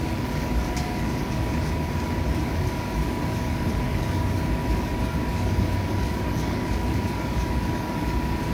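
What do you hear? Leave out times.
Inside a TTC streetcar as it pulls into a station loop: a steady low rumble of the car running on its rails, with a constant high whine throughout.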